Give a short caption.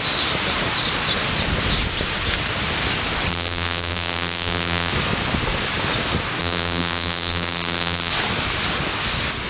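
Split firewood burning in a small fire pit, crackling with occasional sharp pops. Birds chirp in the background.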